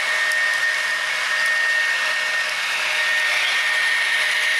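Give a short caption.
HO scale model coal train rolling past on the track.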